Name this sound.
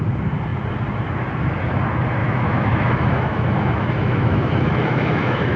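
diesel locomotive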